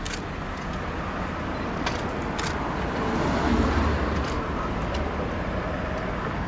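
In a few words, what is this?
vehicle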